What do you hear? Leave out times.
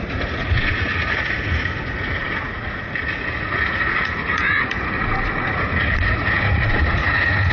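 Longboard wheels rolling fast on rough asphalt, heard close from the rider's board.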